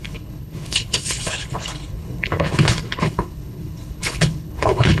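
Paper being handled on a tabletop: pieces of collage paper and card slid, tapped and laid down, giving scattered soft taps and rustles, the sharpest about five seconds in.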